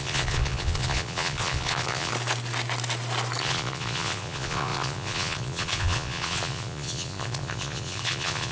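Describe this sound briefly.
Reformed gym chalk bars, hard and glassy, crushed in the hands: irregular crunches and crackles as the chalk snaps and crumbles into loose powder.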